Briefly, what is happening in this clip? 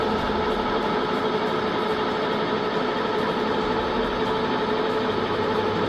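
Electric motor drive of a camper's pop-top roof running steadily as the roof is raised: an even mechanical hum with a constant whine that does not change over the whole stretch.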